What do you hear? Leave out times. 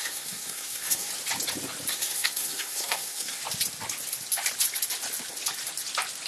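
Hailstones falling with heavy rain onto a concrete yard: a dense, irregular clatter of small sharp impacts over the steady hiss of rain.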